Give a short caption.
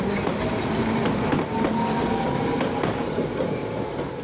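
A Tokyu Setagaya Line 300 series two-car tram pulls away and passes close by. Its wheels clack sharply over the rail joints and its electric motors whine.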